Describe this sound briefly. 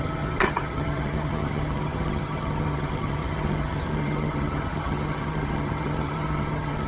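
Ceramic tableware clinking.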